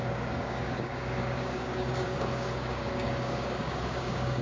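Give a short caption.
Heavy road-construction machinery's diesel engines running steadily under work, a deep continuous engine drone.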